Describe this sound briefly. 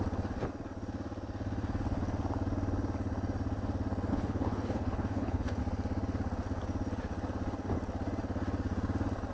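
Suzuki DR650's single-cylinder four-stroke engine running at steady low revs as the motorcycle picks its way slowly along a rough track of jagged rock, with the tyres crunching over stones.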